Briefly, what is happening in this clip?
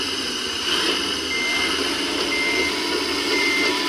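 The electric motors of an RC model Liebherr LR 634 crawler loader whine in spurts as it drives and works its bucket.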